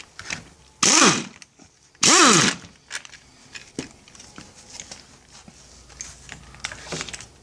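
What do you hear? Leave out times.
Old rubber hoses squealing as they are twisted and pulled off the fittings of a 1989 Evinrude 175 HP outboard's VRO oil-injection pump.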